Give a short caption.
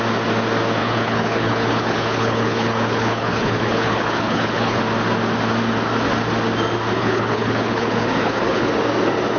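R32 subway train pulling out of an underground station.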